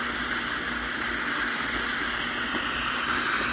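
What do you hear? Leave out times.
Vintage Longhorn Golden Shower cone fountain firework burning.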